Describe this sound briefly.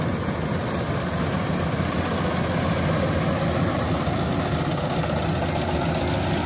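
Yanmar rice combine harvesters' diesel engines running steadily under load as they cut, growing louder as the nearer machine comes close.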